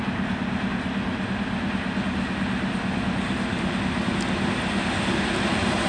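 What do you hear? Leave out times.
VL11 electric locomotive with a freight train approaching and passing at speed. A steady low hum gives way to the rumble of the train, and the wagons' wheels clickety-clack over the rail joints, the clicks coming thicker as the wagons run by.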